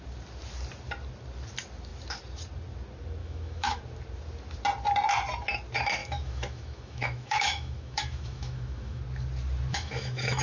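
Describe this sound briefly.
Parts of a meat mincer's slicer/shredder attachment being handled and fitted together.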